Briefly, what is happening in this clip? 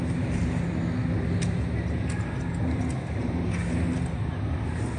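Steady low machine hum and rumble, with a few faint clicks.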